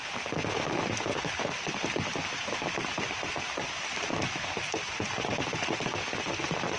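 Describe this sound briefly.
Steady rain falling on leaves and wet ground, with dense close patter and drips.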